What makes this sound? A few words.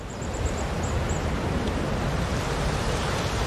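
outdoor ambience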